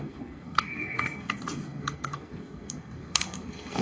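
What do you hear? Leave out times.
Small Phillips screwdriver backing tiny screws out of a vape mod's thin plastic housing: scattered light clicks and ticks of metal on plastic.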